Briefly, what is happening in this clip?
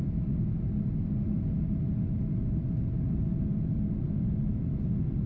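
Cabin noise of a Boeing 777-300 climbing after takeoff: a steady, loud rumble of engines and airflow, with a faint steady tone held above it.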